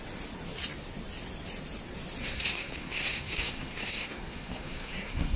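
Dry, papery garlic skins crinkling and rustling as they are handled and dropped onto potting soil, in short crackly bursts that are densest in the middle. A low rumble comes in near the end.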